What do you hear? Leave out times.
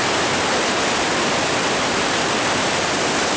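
Steady rush of water in a narrow rock gorge: the Partnach river, swollen and churning after a rainstorm, with waterfalls and spray pouring down the gorge walls.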